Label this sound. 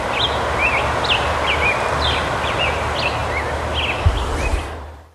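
bird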